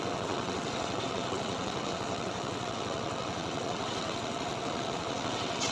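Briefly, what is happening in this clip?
Homemade trailer-mounted circular saw ripping teak logs into planks, its engine running steadily throughout.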